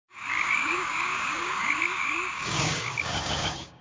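A chorus of frogs croaking: a steady high trill over a run of short, low, rising calls, growing denser past the midpoint and cutting off suddenly just before the end.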